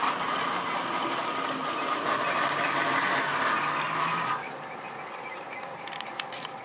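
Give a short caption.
Tri-ang OO-gauge model trains running on the layout's track: a steady motor hum with wheels rattling over the rails, louder as a train of tank wagons passes close.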